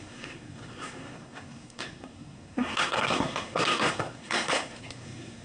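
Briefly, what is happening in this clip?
Cardboard snack box being opened by hand and a plastic-wrapped bar taken out.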